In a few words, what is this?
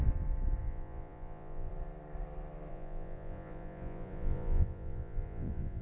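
model airplane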